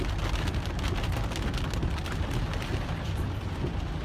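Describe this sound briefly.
Heavy rain pattering on a car's roof and windscreen, heard from inside the moving car over a steady low rumble of the car on the wet road.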